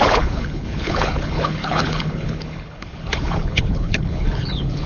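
Wind buffeting the microphone, a steady low rumble, with a few sharp clicks a little past halfway.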